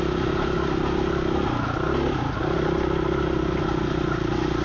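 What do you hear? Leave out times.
KTM 500 single-cylinder four-stroke dirt bike engine running under part throttle on a rough trail. Its pitch holds fairly steady, with brief dips a handful of times as the throttle is eased off.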